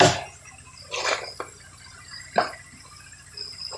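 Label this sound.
wood logs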